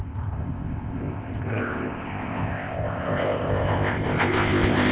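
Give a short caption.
Piston engines of propeller-driven warbirds, a twin-boom P-38 Lightning among them, flying by together.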